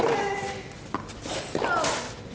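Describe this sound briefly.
Tennis ball struck by rackets in a baseline rally on a clay court.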